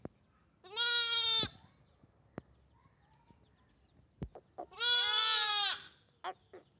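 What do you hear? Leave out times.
Young lambs bleating.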